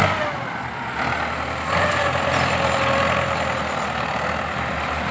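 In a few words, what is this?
tractor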